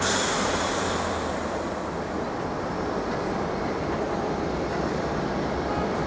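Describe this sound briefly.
Steady roar of jet aircraft engines on an airport apron.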